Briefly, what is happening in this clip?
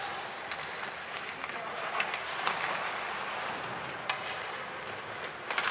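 On-ice sound of an ice hockey game: skates scraping the ice, sharp knocks of sticks, puck and boards coming at irregular intervals, and players' shouts.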